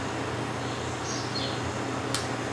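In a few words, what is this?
wire stripper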